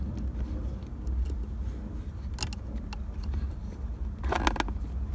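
Light metallic clicks and scrapes as a small J-shaped metal retaining pin is worked around the base of a shift knob. A few clicks are scattered through and a short cluster comes near the end, over a low steady hum.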